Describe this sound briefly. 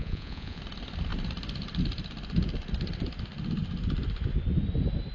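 Wind buffeting an action camera's microphone outdoors on the water, an uneven low rumble that comes and goes in gusts, with faint high chirping sounds over it.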